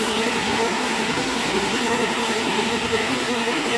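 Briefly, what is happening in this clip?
Steady machine hum with a low drone and a higher held tone over an even hiss.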